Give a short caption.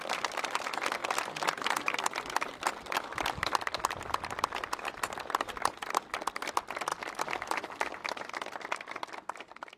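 Crowd applauding: dense hand-clapping from a large audience that gradually thins and grows quieter.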